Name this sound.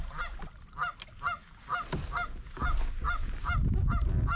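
goose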